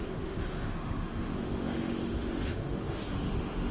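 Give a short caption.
A hooked pacu being brought to the landing net.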